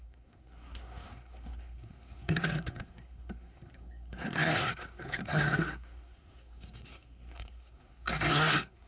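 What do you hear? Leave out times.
Thick frost being scraped off the walls of a freezer with a scraper, in irregular strokes.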